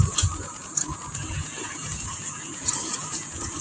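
Cardboard box being opened by hand: scattered rustles, taps and scrapes of the cardboard, with a few sharper clicks.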